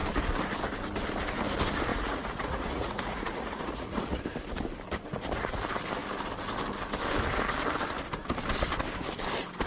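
Mountain bike rolling down a snowy trail: a continuous rush of tyre noise with rapid clattering and knocks as the bike rattles over bumps.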